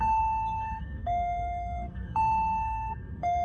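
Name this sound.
warning chime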